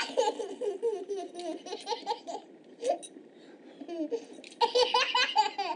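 A baby laughing hard in two long bouts of high, rapid belly laughs, with a quieter pause in the middle that holds a couple of short clicks.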